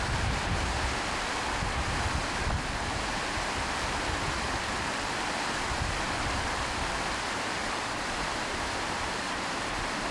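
Steady rush of a spring-fed stream running over rocks, with gusts of wind buffeting the microphone near the start and again near the end.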